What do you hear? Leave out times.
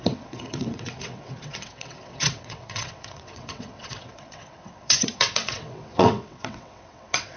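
Plastic K'nex rods and connectors clicking and knocking as they are handled and snapped together.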